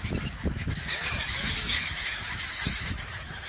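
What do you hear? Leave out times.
A flock of gulls calling, many harsh overlapping cries at once as they swoop in to be fed. Gusty wind rumbles on the microphone underneath.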